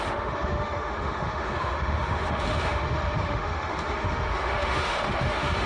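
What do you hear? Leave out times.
1/16-scale RC Panzer IV tank running as it crosses rough ground, its engine sound steady and getting louder as it comes closer.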